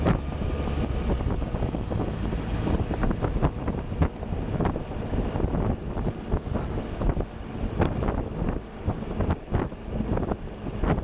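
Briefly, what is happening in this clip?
Suzuki Burgman 650 maxi-scooter's parallel-twin engine running steadily while riding in traffic, with wind buffeting on the microphone.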